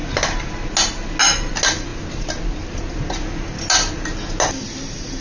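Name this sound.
dishes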